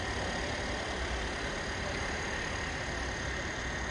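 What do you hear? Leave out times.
Steady low rumble of a road vehicle.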